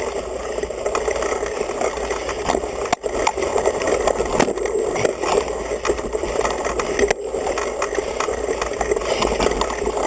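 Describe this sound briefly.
Mountain bike rolling over a dirt trail, its frame noise carried straight through a handlebar camera mount.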